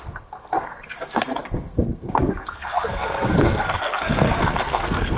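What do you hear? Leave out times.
Water splashing and sloshing as a plastic bottle bait-fish trap is rinsed by hand in shallow river water, with irregular splashes and knocks.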